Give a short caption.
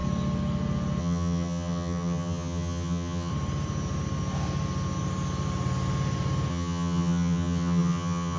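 Steady low mechanical hum of running engines or machinery, with faint steady higher-pitched whines above it; the pitch of the hum shifts slightly a few times.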